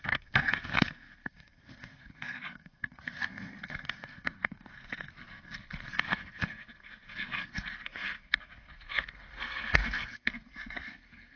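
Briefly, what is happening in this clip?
Rustling, scraping and knocking of clothing and snow rubbing against a body-worn action camera as the snowboarder shifts about on the ground.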